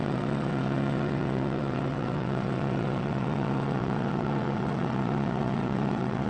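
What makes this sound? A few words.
generator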